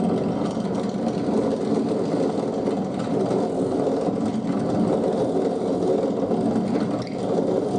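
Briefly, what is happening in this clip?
Benchtop drill press motor running steadily while its bit bores into a wooden block.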